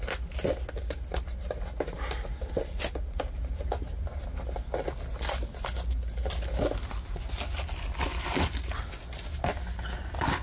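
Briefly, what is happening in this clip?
Plastic wrapping being torn and crinkled off a Blu-ray steelbook case, with scattered sharp crackles and clicks throughout.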